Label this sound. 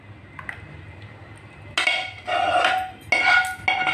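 ladle and pan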